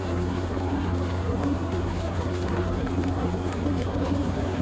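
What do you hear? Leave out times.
Ford Crown Victoria cruising on a wet highway, heard from inside the cabin: a steady low engine and drivetrain drone under the hiss of tyres on rain-soaked pavement.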